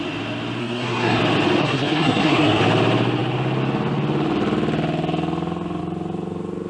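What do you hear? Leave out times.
A car engine running.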